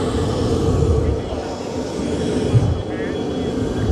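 Steady aircraft engine noise, a continuous hum and rumble, with indistinct voices beneath it.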